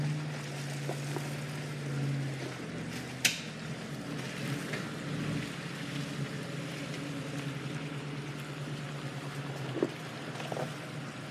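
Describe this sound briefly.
Ford F-150 pickup engine running at low speed as the truck crawls over a rutted, muddy trail, its pitch stepping and rising with the throttle, with a few sharp knocks from the tyres and suspension over rocks.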